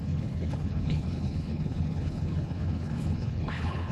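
Steady low, even rumble of a motor running nearby, with a short higher-pitched call near the end.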